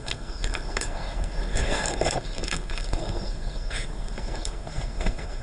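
Irregular light clicks and rustling as the bare motor of an electric stand fan, blades and cover removed, is handled and moved about.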